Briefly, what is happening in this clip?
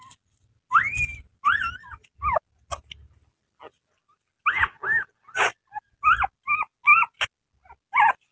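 Newborn puppies whimpering.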